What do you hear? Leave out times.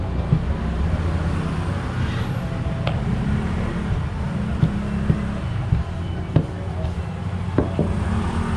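Wooden rolling pin knocking now and then against a wooden work counter as dough is rolled out, a handful of short sharp knocks over a steady low background rumble.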